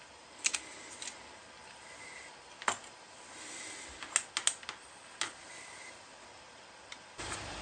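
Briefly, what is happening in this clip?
Small plastic model parts clicking and tapping as the legs of a 1/6 scale machine-gun tripod are swung on their pivots and set down on a cutting mat, in scattered groups of two to four sharp clicks.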